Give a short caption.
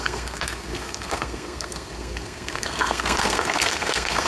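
Close-up chewing of Ruffles Double Crunch ridged potato chips, with irregular crisp crunches coming in clusters, mixed with the crinkle of the foil chip bag being handled.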